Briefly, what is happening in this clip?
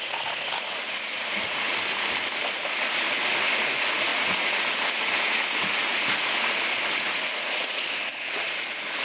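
Many Hexbug Bobble Bots, small vibration-motor toy robots, buzzing and rattling across a hard floor together: a dense, steady chattering clatter.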